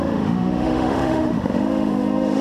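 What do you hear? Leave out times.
Dirt bike engine running hard, heard close up from the bike itself, its pitch rising and falling over and over as the throttle is opened and shut through the track's jumps and turns.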